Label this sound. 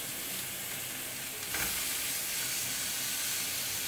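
frying meat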